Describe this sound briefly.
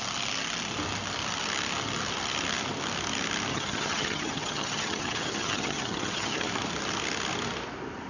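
DeWalt cordless drill.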